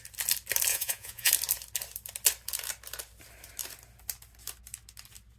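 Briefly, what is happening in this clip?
Cardstock and die-cutting materials being handled.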